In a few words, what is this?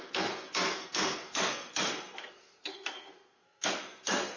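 hammer and chisel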